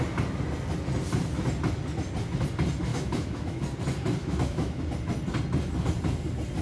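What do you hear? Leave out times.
Container freight train of flat wagons rolling past at close range: a loud, steady rumble with a continuous clickety-clack of wheels over the rail joints.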